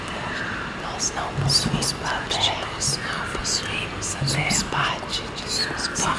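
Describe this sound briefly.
Several voices whispering in Portuguese, layered and overlapping one another, with many hissing 's' sounds.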